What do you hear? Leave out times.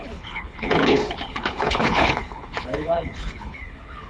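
Chickens clucking and calling, mixed with people's voices, over a low steady rumble.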